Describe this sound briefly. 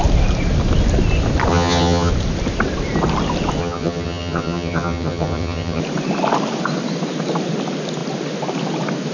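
Kayak paddle strokes in river water: irregular splashes and drips. A low rumble of wind on the microphone comes and goes.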